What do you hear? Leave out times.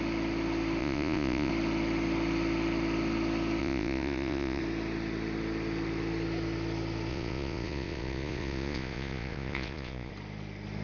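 Kubota K008 mini excavator's diesel engine running steadily.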